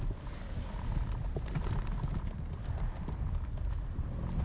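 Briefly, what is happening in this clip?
Wind buffeting a handlebar-mounted GoPro microphone over a steady low rumble from an electric scooter riding on pavement.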